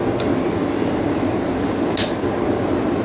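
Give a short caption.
Irregular sharp clicks and snaps of rubber loom bands being hooked over and slipping off the pegs of a plastic bracelet loom, with the plastic hook tapping the pegs. A few snaps are louder than the rest, over a steady low hum.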